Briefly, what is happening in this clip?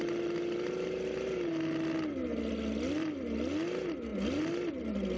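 Ski-race boat's engine running hard under way.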